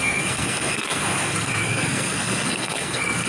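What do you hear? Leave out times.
Loud, steady chorus of insects droning.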